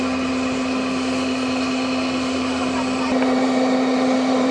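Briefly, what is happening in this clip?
Steady electric motor whine from a radio-controlled tipper truck, one held tone, with faint voices underneath.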